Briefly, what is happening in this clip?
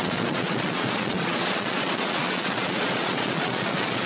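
Muddy flash-flood water rushing fast down a city street: a loud, steady rush of water.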